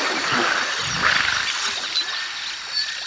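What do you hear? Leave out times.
African elephant in water.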